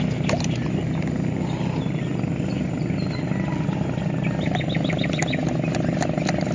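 The fishing airgun's line reel clicks as line pays out after a shot into a fish. The sharp clicks come faster in the second half, over a steady low rumble, with a quick run of short high chirps about four and a half seconds in.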